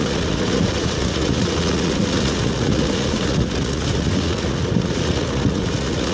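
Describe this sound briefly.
Heavy rain beating on a moving car's roof and windscreen over steady low road and engine noise, heard from inside the car.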